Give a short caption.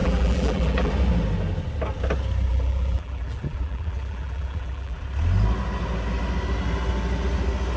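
Diesel engine of a DISD SD300N wheel loader running steadily.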